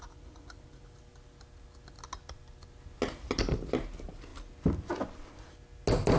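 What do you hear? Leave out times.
Steel differential clutch plates and gears clinking and ringing as they are handled and set down on a metal bench. After a pause, a rapid string of sharp taps from a small hammer striking the Powr-Lok clutch-pack case half.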